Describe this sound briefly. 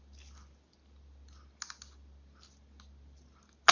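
Scattered small clicks and snaps from a DDR5 SODIMM laptop memory module as its slot's retaining clips are spread and the module is pulled out.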